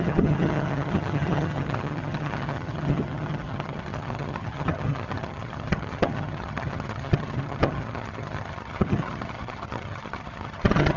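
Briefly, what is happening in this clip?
Daytime aerial fireworks bursting overhead. A dense, continuous crackle of many small reports is broken by several heavy booms.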